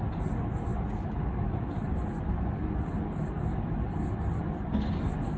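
Graphite pencil scratching on paper in short, irregular strokes, over a steady background hiss.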